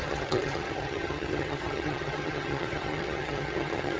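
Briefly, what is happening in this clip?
Steady kitchen noise: food sizzling in a frying pan over the even hum of a fan, with a few faint clicks and light knocks.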